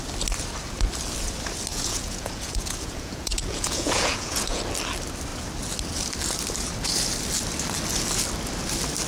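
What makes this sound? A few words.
footsteps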